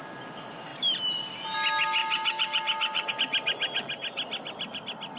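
Birdsong from the soundtrack: a single chirp about a second in, then a fast trill of quickly repeated notes starting around two seconds in and fading out. It plays over a steady held tone that ends about halfway through.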